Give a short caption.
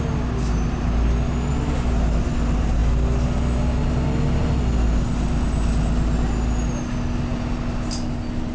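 Irisbus Citelis Line city bus diesel engine heard from inside the cabin, running steadily under way.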